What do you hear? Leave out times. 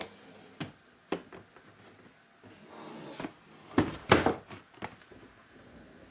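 Cardboard statue box being handled on a desk: sliding and rubbing against the surface, with several sharp knocks.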